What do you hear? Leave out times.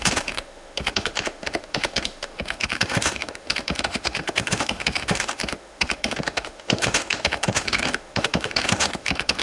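Computer keyboard typing: rapid runs of key clicks broken by several brief pauses.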